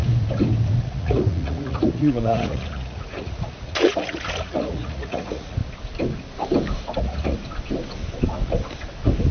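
Indistinct low talk in a small open fishing boat, over a low wash of water and wind noise.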